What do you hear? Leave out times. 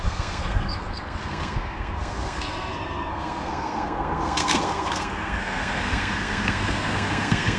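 Road traffic noise.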